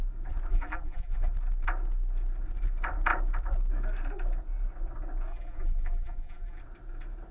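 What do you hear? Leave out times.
1999 Subaru Forester driving over a rutted dirt track, heard from a roof-mounted GoPro.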